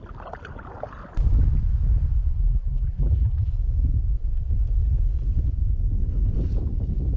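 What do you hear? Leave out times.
Kayak moving on open water, with uneven water and hull sounds.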